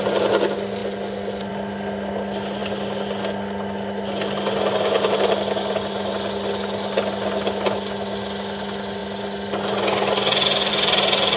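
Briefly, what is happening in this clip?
Electric drill in a drill stand running steadily while its bit bores into a wooden plate, the cutting noise swelling each time the bit is fed into the wood.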